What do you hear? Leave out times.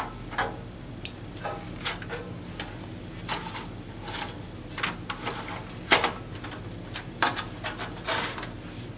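Clicks, knocks and short sliding scrapes as the slide-out tray of a Corning CCH-02U rack-mount fiber housing and its cable clips are handled.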